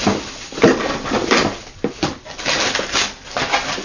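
Plastic slime containers being handled: irregular clicks, knocks and rustles, several a second, with a sharp knock about a second in.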